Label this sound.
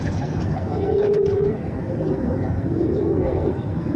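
pigeon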